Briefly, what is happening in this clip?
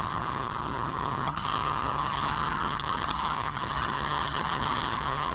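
Ice hockey play in an indoor rink, heard from a camera mounted in the goal.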